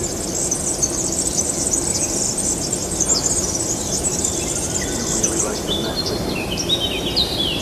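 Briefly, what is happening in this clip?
Outdoor ambience of insects trilling in high-pitched stretches that come and go.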